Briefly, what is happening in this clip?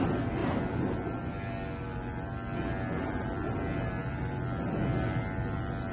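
Corded electric pet hair clippers running with a steady hum as they are pushed through a dog's fluffy coat.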